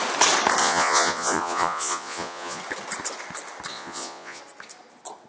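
Audience applauding: dense clapping at first, thinning to scattered claps and dying away near the end.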